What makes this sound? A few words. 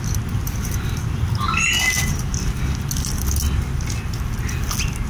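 cat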